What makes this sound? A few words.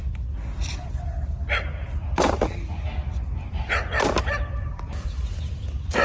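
knock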